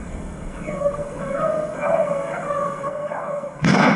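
Beagles baying in pitched, wavering calls as they run a rabbit. Near the end a single loud shotgun shot cracks and echoes briefly.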